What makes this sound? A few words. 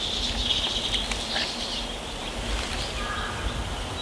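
bird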